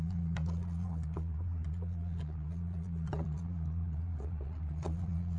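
A steady low mechanical hum runs throughout, with a few light clicks and rattles from wiring and plastic ATV body parts being handled.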